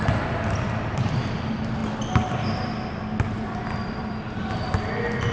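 Ball-game court sounds: four sharp knocks spread across the stretch and a few short high squeaks, over a steady low hum and faint background voices.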